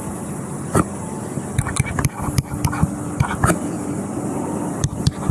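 A stylus tapping and clicking on a tablet surface as figures are handwritten: irregular sharp clicks, a few about a half to one and a half seconds in, a cluster through the middle and several in quick succession near the end, over a low steady background hiss.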